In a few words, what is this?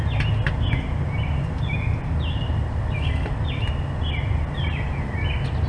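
bird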